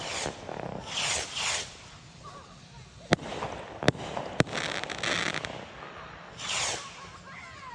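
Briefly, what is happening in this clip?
Bottle rockets firing one after another: short hissing whooshes as they fly, with sharp cracks from their reports at irregular intervals, about eight over the stretch.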